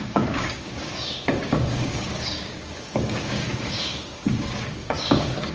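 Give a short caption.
A spoon stirring ground spices into a curry in a cooking pot, with irregular knocks and scrapes of the spoon against the pot.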